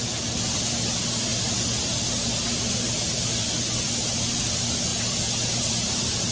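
Steady hiss of heavy rain falling on leaves, with a faint low hum underneath.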